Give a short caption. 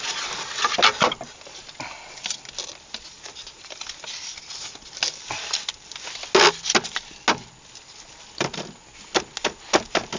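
Bamboo cups, a pot and pieces of bamboo being handled and set down on a slatted bamboo floor: scattered hollow knocks and clacks.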